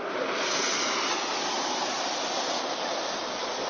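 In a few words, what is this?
motorcycle engine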